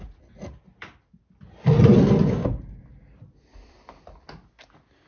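Old wooden drawer of a kitchen table scraping along its runners as it is pushed shut, one rough noise lasting about a second, about two seconds in. A few faint clicks follow.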